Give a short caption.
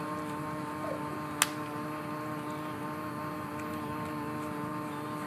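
Bubble machine's small fan motor humming steadily, a few fixed tones held without change.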